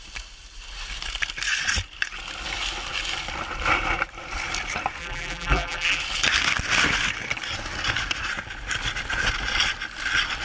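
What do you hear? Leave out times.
Dry, dead fronds of a Mexican fan palm rustling and crackling as they are grabbed, pulled and pushed through at close range.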